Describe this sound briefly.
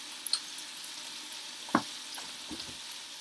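Chicken thighs sizzling as they brown in a frying pan: a steady hiss with scattered sharp pops and crackles.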